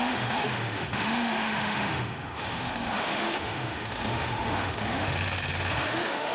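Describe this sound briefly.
Mega truck engines revving hard, their pitch rising and falling again and again as the big-tyred trucks power up steep dirt hills and throw mud.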